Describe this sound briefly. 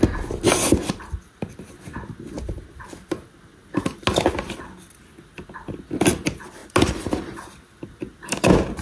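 Clear plastic shrink-wrap being cut and torn off a cardboard box.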